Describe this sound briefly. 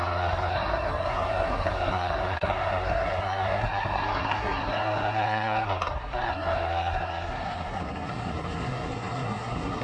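Motorcycle engine running steadily at road speed, its pitch drifting gently up and down with the throttle.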